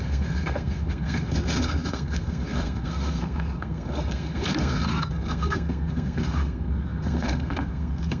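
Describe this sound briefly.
A cardboard box being opened by hand.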